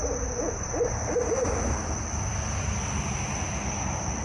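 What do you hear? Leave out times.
Barred owls hooting at night, several separate calls with sliding notes and rapid runs of hoots.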